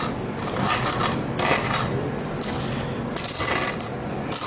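Wooden rolling pin crushing hardened sugar brittle (crunch) against a stone worktop: a dense crackling and clinking of glassy pieces breaking and scraping under the pin.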